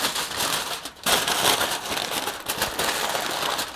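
Heavy-duty industrial aluminium foil crinkling and rustling as it is folded and pressed around a piece of meat, with short pauses about a second in and near the end.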